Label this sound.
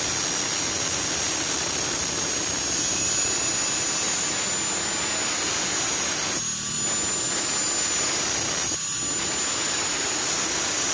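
angle grinder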